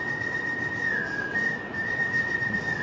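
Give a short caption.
A man whistling one steady high note that dips briefly lower a few times, over the faint scratch and tap of a marker on a whiteboard.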